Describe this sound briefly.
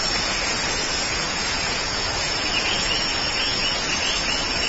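Steady high-pitched drone of tropical forest insects.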